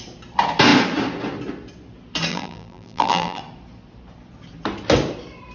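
Plastic play-café toys being knocked and set down on a play counter: about seven sharp clacks in small clusters, the loudest about half a second in.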